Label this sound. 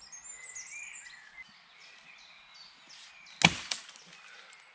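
axe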